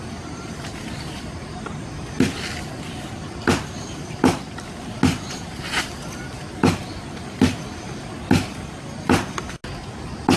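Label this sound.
wood chopping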